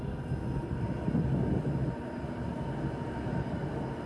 Soundscapes > Urban
voice 22-11-2025 1 tram
Tram, TramInTampere, Rattikka